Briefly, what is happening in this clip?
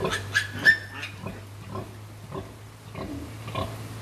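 Nursing sow and her suckling piglets: repeated short grunts.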